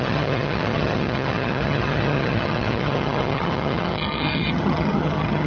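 Steady engine and airflow drone of a light aircraft, heard inside the cockpit as it touches down and rolls out on the runway. A brief high-pitched tone sounds for about half a second, about three and a half seconds in.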